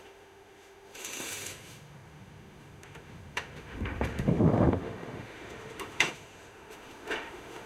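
Handheld phone handling noise: a short rustle as sheer curtains are brushed aside, a few sharp clicks, then a loud deep rushing rumble about three and a half seconds in that lasts over a second.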